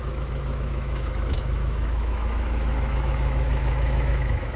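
MTZ tractor's diesel engine idling, heard from inside the cab, then shut off near the end. A single sharp click about one and a half seconds in.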